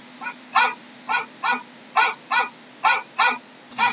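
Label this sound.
dog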